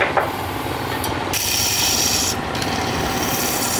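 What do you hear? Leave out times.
Wood lathe running with a steady motor hum while wood is rubbed and scraped on the spinning work.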